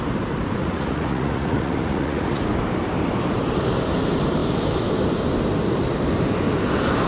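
Ocean surf washing onto the beach, mixed with wind rumbling on the microphone. The noise is steady and swells a little in the second half.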